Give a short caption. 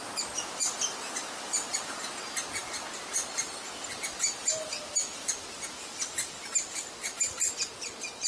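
Great spotted woodpecker chick begging from the nest hole: rapid, repeated high-pitched calls that keep on throughout.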